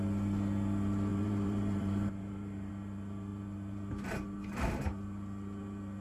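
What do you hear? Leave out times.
Brother industrial sewing machine with its motor humming steadily.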